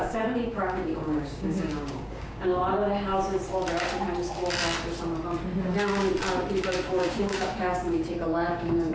neoscenes: tea in St. Elmo
CO, USA